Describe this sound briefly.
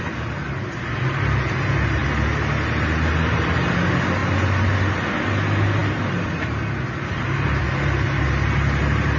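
Scania K380 bus's DC12 06 inline six-cylinder diesel engine running, a steady low drone whose pitch and loudness shift a little a few times.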